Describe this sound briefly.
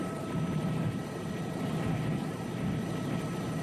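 Helicopter in level flight heard from inside the cabin: a steady, loud drone of rotor and engine with several constant high whining tones over it.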